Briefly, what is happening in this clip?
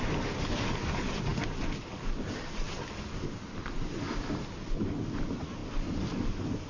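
Wind buffeting the microphone in uneven gusts, with water lapping and splashing around a kayak.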